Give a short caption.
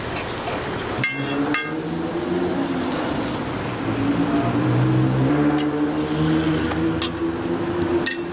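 Roti frying on a street vendor's flat metal griddle: a metal spatula clinks and scrapes against the griddle several times over a loud, busy noise.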